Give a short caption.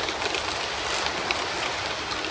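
H0-scale model train rolling over layout track and points: a steady rushing of wheels on rail, peppered with small clicks from rail joints.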